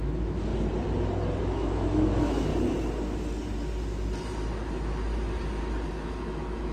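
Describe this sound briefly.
City street traffic.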